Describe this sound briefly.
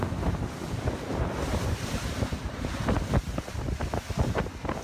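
Wind buffeting the microphone in irregular gusts on an open rigid inflatable boat under way, over the rush of sea water.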